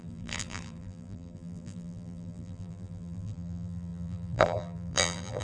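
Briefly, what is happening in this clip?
Ice clinking and knocking in a metal cocktail shaker and against a tall glass of ice as a shaken cocktail is poured out. There are a couple of single clinks early on.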